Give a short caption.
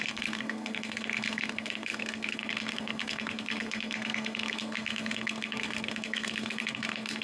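Fast, continuous typing on a Wind X mechanical keyboard with Gateron KS3 switches on a carbon fiber plate and GMK ABS keycaps: dense clacking keystrokes in a typing-sound test, over a faint steady low hum.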